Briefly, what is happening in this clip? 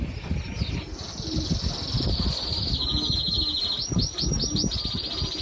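Racing pigeons in a loft cooing.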